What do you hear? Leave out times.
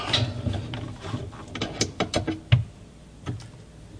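Light metal clicks, clinks and brief rattles from a chrome wire bakeware organizer and its metal slide rail being handled and adjusted.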